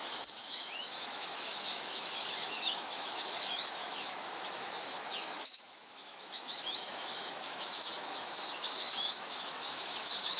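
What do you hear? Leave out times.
Many songbirds chirping and twittering at once, a dense, continuous chorus of short high calls.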